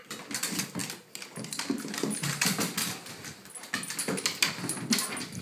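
A basset hound's claws clicking and scrabbling on a hardwood floor as it runs and turns, many quick clicks in a row, with brief whining sounds from the dog mixed in.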